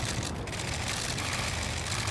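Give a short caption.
A vehicle engine idling: a steady low hum under a constant hiss.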